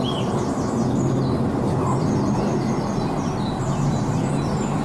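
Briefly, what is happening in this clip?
GWR Class 165 Networker Turbo diesel unit running slowly into the platform, a steady low rumble. Over it, a small bird sings several phrases of quick repeated high notes.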